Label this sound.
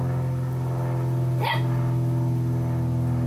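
puppy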